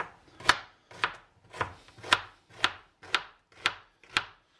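Kitchen knife slicing an onion on a plastic chopping board: a steady run of about ten cuts, roughly two a second, each blade strike knocking on the board, stopping shortly before the end.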